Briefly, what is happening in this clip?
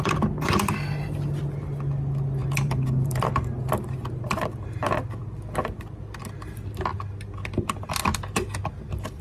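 Irregular clicks, taps and rattles of an Andersen Narroline window's plastic side jamb liner being pulled and worked out of the frame by hand, with a low steady hum underneath.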